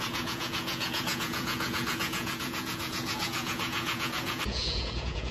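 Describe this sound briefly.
AquaMassage dry hydromassage bed running: water jets spray against the underside of its cover in a fast pulsing hiss over a steady pump hum.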